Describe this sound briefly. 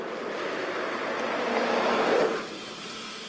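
A motor vehicle passing.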